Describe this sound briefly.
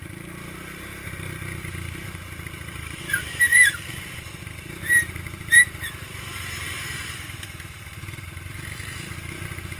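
ATV engine running under way on a rough gravel road, heard from a camera mounted on the machine, with rattle from the surface.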